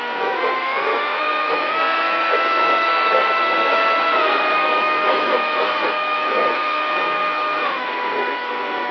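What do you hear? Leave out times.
Brushless electric motor (DYS Fire 2206 2300KV) spinning the propeller of an FPV flying wing, heard from the on-board camera.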